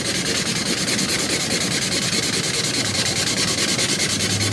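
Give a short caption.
Green felt-tip marker scribbling on paper in quick, repeated strokes as a letter is filled in with colour: a faint, steady scratchy rubbing.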